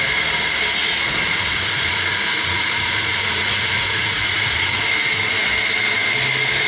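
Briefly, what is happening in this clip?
Multi-spindle drilling machine running.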